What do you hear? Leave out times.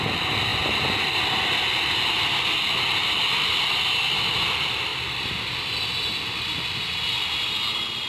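Twin GE90 turbofan engines of a Boeing 777 freighter at high power on the runway.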